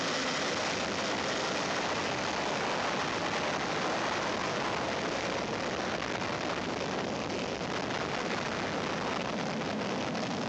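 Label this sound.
jet engine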